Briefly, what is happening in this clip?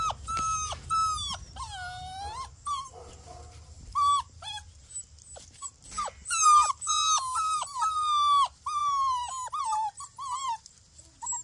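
A litter of puppies whining.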